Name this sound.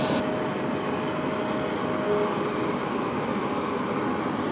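camping stove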